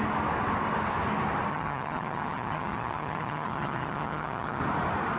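Steady, even rushing outdoor ambience with no distinct events in it.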